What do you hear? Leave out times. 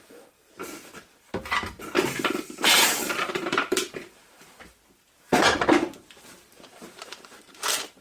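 Scattered knocks and clatter of tools and a bench vise on a wooden workbench.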